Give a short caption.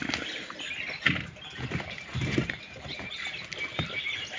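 Hands rummaging through chopped maize silage in an opened plastic silage bag: irregular rustling and crackling of the dry stalks and leaves and the bag's plastic.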